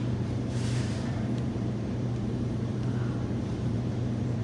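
Steady low machine hum, with a short rustle about a second in.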